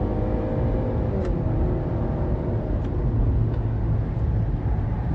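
Chevrolet car heard from inside the cabin while driving on a highway: engine hum over a steady tyre and road rumble. The engine note slides down about one and a half seconds in as the revs drop, leaving mostly road drone.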